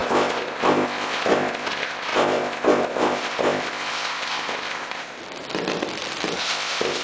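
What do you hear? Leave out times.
338-shot fireworks cake firing continuously.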